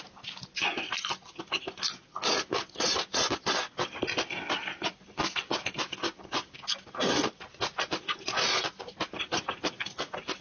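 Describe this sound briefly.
Close-miked eating of saucy stir-fried noodles: several long slurps of noodle strands, with quick wet smacking and chewing clicks in between.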